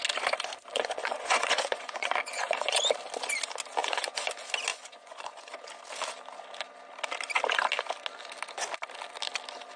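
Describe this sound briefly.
Scraping, rustling and light clicks of drawer boxes being handled and pushed into a metal-framed dresser during assembly.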